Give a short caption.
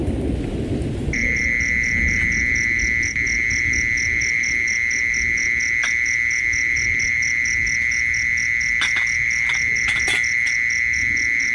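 Rain falling with low rolling thunder.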